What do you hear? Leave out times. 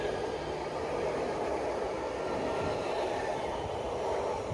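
Øresundståg electric multiple unit accelerating past on the rails.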